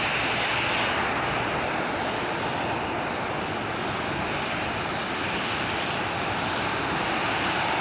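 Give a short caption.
Airbus A320 jet engines running at taxi power: a steady rush with a high whine over it that wavers a little.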